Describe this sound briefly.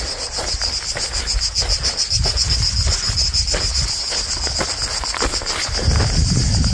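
Insects chirring in a steady, high, rapidly pulsing drone.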